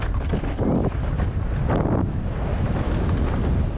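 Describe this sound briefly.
Wind rushing hard over the camera microphone of a downhill mountain bike at speed, over the rumble and rattle of knobby tyres and the bike on a rough dirt and rock trail, with frequent short knocks from bumps.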